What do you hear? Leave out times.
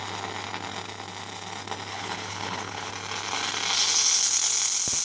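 MIG welding arc on steel.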